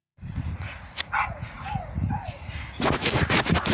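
Bully puppies giving a few short, thin whines that fall in pitch, over a low rumble. A cluster of sharp knocks comes in the last second, the loudest sound.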